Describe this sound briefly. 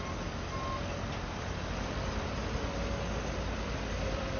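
Diesel engines of a backhoe loader and a dump truck running steadily.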